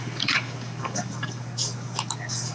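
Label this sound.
computer keyboard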